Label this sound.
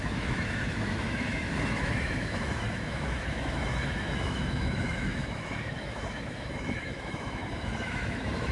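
freight train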